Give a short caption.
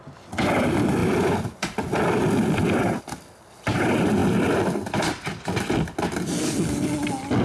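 Skateboard wheels rolling across a wooden mini ramp: a loud rumble on each pass through the flat and up the walls, in three long stretches with short lulls at the turns.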